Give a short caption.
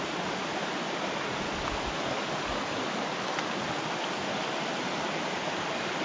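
Steady rushing of a small, shallow stream running over stones.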